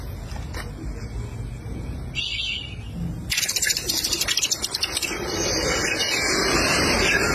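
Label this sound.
molten metal quenching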